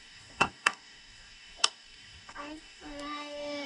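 A metal ladle clinks against a pot three times, the last the loudest, with a short ring, as stew is scooped into a bowl. About two and a half seconds in, a child's voice starts one long held note.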